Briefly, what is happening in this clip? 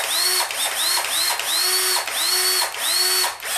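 Cordless drill run in short trigger pulls.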